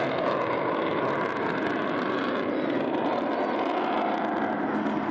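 Avro Vulcan bomber's four Rolls-Royce Olympus turbojet engines, a loud, steady jet noise as the aircraft flies its display overhead.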